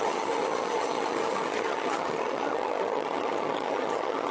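Diesel rail motor travelling along the line, heard from inside the cab: a steady engine drone mixed with wheel-on-rail running noise.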